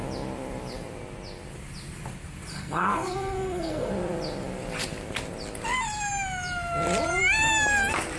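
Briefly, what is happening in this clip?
Domestic cat yowling angrily: three long, drawn-out caterwauls.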